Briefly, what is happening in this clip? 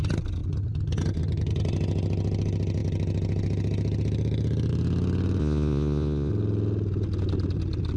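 Yamaha Road Star Warrior 1700's V-twin engine running through a Pacific Coast Star 2-into-1 Roadster exhaust with a Vortex race baffle, under way. The note climbs in pitch and falls back several times.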